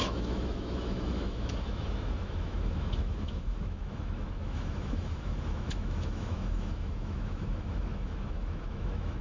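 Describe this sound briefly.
Steady low rumble of a car's engine and tyres, heard from inside the cabin while driving slowly in city traffic.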